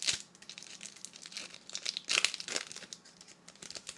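Foil wrapper of a Pokémon booster pack crinkling and tearing as it is opened by hand, in short irregular spells, the loudest about two and a half seconds in.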